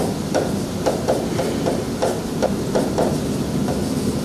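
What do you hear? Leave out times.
Stylus tapping and clicking against a screen while words are handwritten.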